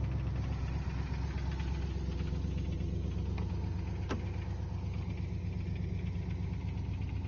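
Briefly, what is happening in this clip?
1964 Studebaker Avanti's V8 engine idling steadily.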